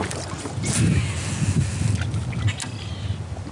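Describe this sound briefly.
Kayak paddling.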